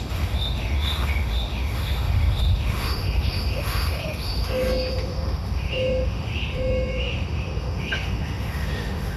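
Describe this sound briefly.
Outdoor yard ambience: birds chirping and calling, with insects, over a low rumble.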